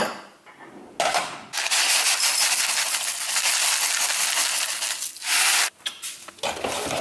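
A ceramic bowl clinks as it is lifted from a stack of bowls. Then rolled oats pour into the bowl on a kitchen scale, a dense pattering rattle of flakes lasting several seconds. Just before the end comes a short loud noise as the fridge is opened.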